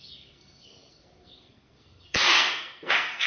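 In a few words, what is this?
air rifle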